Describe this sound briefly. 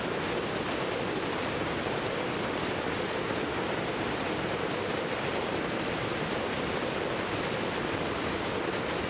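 Steady rushing noise of wind and road from a moving vehicle, with no distinct events.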